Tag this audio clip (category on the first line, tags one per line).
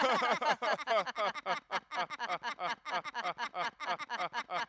Sound effects > Human sounds and actions
carcajada
laughing
laughter
risa